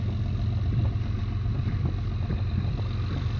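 Boat engine running steadily under way: a low, even drone with a faint steady high whine over it.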